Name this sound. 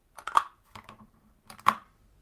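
label maker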